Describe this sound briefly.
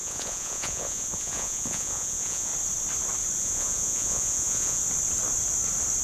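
Steady high-pitched drone of tropical forest insects.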